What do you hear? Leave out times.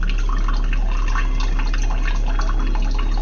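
A steady, very deep tone, offered as the 'frequency of copper' for listening, held under a continuous sound of trickling, dripping water.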